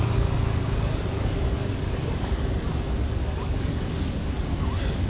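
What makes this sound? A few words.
motor vehicle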